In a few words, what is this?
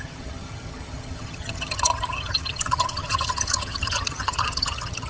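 pouring water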